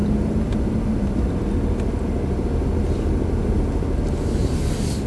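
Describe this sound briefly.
Steady low rumble inside a BMW i8's cabin as it drives slowly, mostly road and tyre noise with a faint steady drone.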